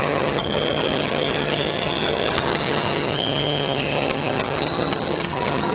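Basketball shoes squeaking on a court floor: many short, high squeaks at changing pitches, with a few knocks of the ball bouncing, over the steady din of a sports hall.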